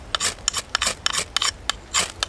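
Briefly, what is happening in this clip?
Dry split kindling sticks clacking together as they are handled and stacked into a fire lay.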